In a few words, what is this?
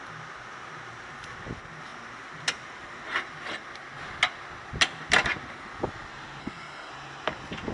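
car repair work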